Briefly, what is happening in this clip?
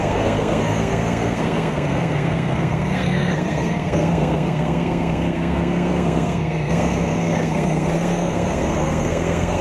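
Go-kart engine running hard, heard from on board the kart, its pitch dipping and climbing back several times through the corners.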